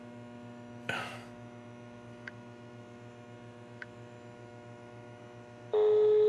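Telephone ringback tone from an outgoing call: one steady beep lasting about a second, starting about five and a half seconds in, over a constant low electrical hum. A few faint ticks and a short burst of noise about half a second in come before it, and another burst of noise near the end.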